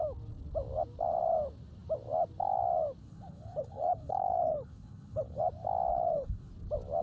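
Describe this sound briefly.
Spotted dove cooing.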